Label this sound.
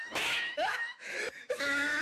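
laughter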